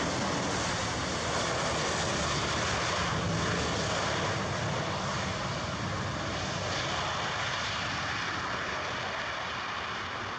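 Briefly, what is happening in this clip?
Embraer E190 regional jet's twin turbofan engines during touchdown and landing roll.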